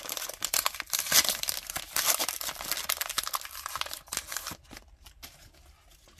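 Plastic trading-card pack wrapper being torn open and crinkled by hand, a dense crackle that dies away about four and a half seconds in to faint handling of the cards.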